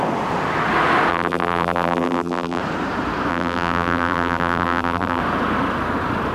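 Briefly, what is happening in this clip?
Distant jet airliner engines at the airport, a continuous rushing roar that swells and fades several times.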